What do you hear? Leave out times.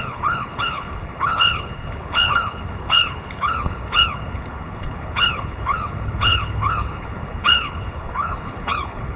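Geese honking again and again, short arched honks often in quick pairs, over a low steady background rumble.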